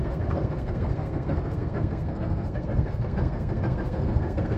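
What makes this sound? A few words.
diesel locomotive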